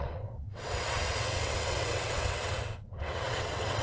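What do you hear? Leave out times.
A woman doing circular breathing through the mouth for breathwork.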